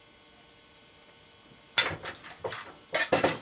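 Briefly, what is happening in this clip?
Short rasping scrapes, each swelling quickly and cutting off.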